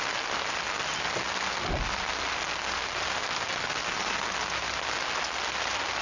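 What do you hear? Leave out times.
Steady rain falling on a tarp overhead, with a few sharp taps standing out.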